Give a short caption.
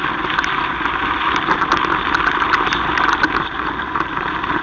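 Mountain bike riding down a rough dirt and gravel track, heard through the camera on the ride: a steady rumbling ride noise with frequent small clicks and rattles from the bumps.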